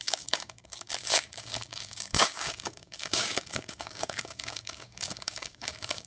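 Foil wrapper of a hockey trading-card pack being torn open and crinkled by hand as the cards are pulled out: a dense, irregular run of crackles and rustles.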